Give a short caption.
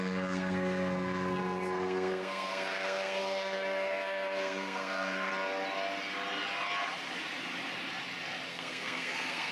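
Radio-controlled aerobatic model airplane's combustion engine and propeller running at high power, its note rising and falling through the manoeuvres.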